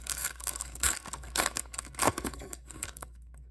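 The wrapper of a 2021 Absolute Football blaster pack being torn open and crinkled by hand: a run of sharp crinkling rips that dies away about three seconds in.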